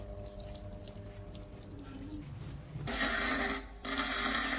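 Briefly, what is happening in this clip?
Bench grinder grinding a small steel piece held against its wheel.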